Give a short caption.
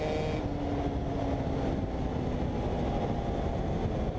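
Dirt bike engine heard from the rider's own bike.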